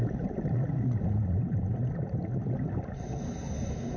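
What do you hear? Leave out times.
Scuba diver breathing through a regulator underwater.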